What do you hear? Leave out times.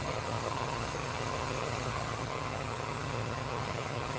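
Counter-rotating brush (CRB) floor machine running steadily, its cylindrical brushes scrubbing a greasy terrazzo kitchen floor.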